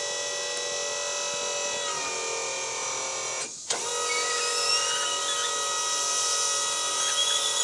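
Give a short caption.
Electric motor of a tractor's wheelchair-transfer seat lift running with a steady whine as it raises the seat.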